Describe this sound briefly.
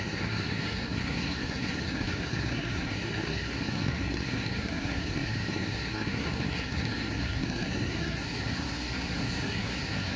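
Large band sawmill running steadily, its blade sawing lengthwise through a big log as the carriage feeds it past: a constant machine drone with several held tones.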